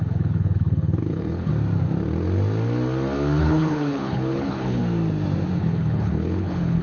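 Carburetted Yamaha Mio scooter's single-cylinder four-stroke engine idling through its stock muffler, which has had its internals hollowed out (bobok). About two seconds in it is revved once: the pitch rises to a peak about three and a half seconds in and falls back to a steady idle.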